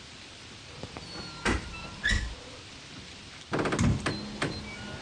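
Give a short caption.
Thumps and knocks over a faint hiss.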